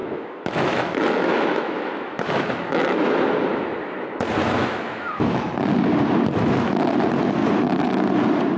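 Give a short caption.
Aerial fireworks display: a loud, dense run of bangs in quick succession, each with an echoing tail.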